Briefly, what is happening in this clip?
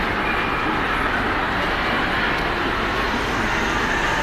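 Steady background noise of a large hall, with no distinct clicks or knocks.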